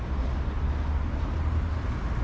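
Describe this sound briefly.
City street traffic: cars driving past close by, with an old tram passing along the far side of the road. It is a steady low rumble with no sharp sounds.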